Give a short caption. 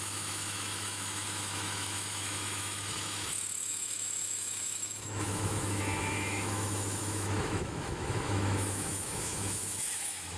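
SOOSAN STD14E top-hammer drill rig drilling rock, its TD45 hydraulic rock drill (drifter) hammering and rotating the drill string over the rig's engine.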